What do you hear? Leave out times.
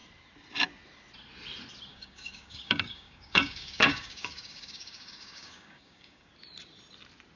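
Light clicks, taps and knocks of wooden chair slats, metal hinge parts and hand tools being handled during disassembly.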